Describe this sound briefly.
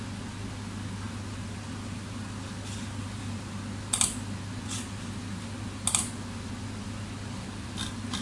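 Computer keyboard and mouse clicks.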